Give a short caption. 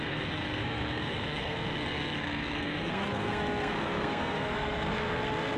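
The electric motor and propeller of an XK A600 DHC-2 Beaver RC plane whining in flight, heard from on board over heavy wind rush on the mounted keychain camera's microphone.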